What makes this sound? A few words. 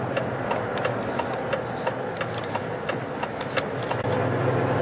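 turn signal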